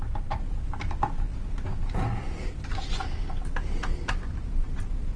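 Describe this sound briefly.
Scattered small ticks and clicks of a screwdriver working the screw terminals on a PID controller and a solid-state relay as they are tightened, with light rustling as the plastic parts and wires are handled.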